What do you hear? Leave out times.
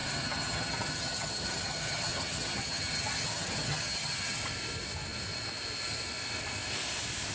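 Bel-Del's 2-8-2 Mikado steam locomotive No. 142 and its passenger cars rolling past.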